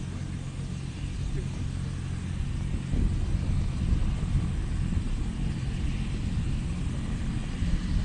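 Doctor helicopter running on the ground before liftoff: a steady low hum from its engines and rotor, with a rougher low rumble that grows louder about three seconds in.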